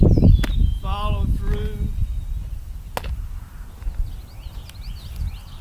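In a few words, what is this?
baseball glove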